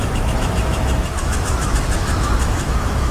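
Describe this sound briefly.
Great spotted woodpecker nestlings calling from inside their nest hole in a tree trunk: a fast, steady run of repeated high notes that goes on and on, over a low background rumble.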